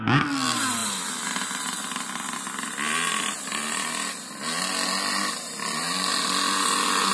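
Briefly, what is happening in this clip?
Small two-stroke engine of a homemade RC buggy, a 49cc pocket-bike engine, revving up and down repeatedly as the buggy is driven.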